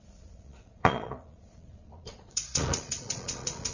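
A single knock about a second in, then a gas stove's igniter clicking rapidly, about six clicks a second, as a burner is lit under a stainless-steel pot.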